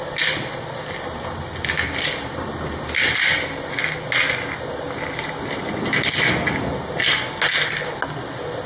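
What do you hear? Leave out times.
A kitten's paws and claws scuffing and scratching on a tiled floor as it bats a toy mouse about: irregular short scrapes.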